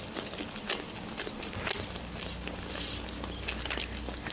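Close-up mouth sounds of a person chewing pan-fried pelmeni: small wet clicks and smacks, with two sharper clicks about one and two seconds in.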